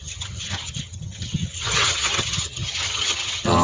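Rustling and crinkling of cabbage leaves and plastic strapping being handled as a bundle of Chinese cabbage is tied at its base, louder in the second half.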